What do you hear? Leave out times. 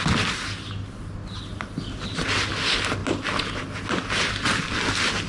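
Fabric rustling and a few sharp knocks from an inflatable sleeping mat being handled.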